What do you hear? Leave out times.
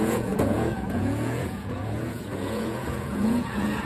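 Chevrolet pickup trucks doing burnouts and donuts: engines revving up again and again while the rear tyres spin and squeal on the pavement.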